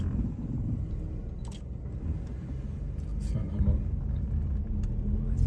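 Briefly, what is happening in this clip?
Low, steady rumble of an idling or slowly creeping vehicle engine, heard from inside the vehicle, with a few brief sharp clicks.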